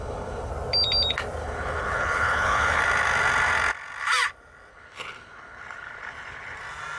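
Turnigy Accucell 6 hobby charger beeping as its start button is pressed, with a sharp click, then its cooling fan whirring up, rising in pitch and loudness. After a cut about four seconds in, the fan whirs again more faintly alongside a low hum. The owner says the fan is starting to act up.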